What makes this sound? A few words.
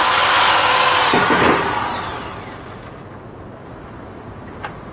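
power drill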